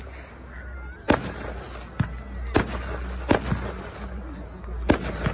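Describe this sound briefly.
Aerial fireworks shells fired from a ground-launched cake, bursting with sharp bangs: about seven at uneven intervals, over a steady low rumble and faint crackle.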